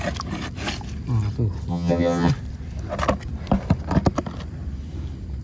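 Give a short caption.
Digging in stony dirt with a small hand tool: irregular sharp scrapes and knocks as the tool and pebbles strike, with dirt being scooped into a plastic gold pan.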